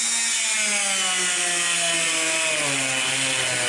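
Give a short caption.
Dremel rotary tool with a small wire-brush bit running at medium speed, scrubbing paint off model railroad rails: a steady motor whine over a scratchy hiss.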